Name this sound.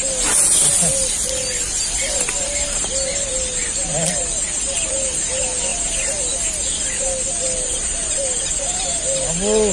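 insects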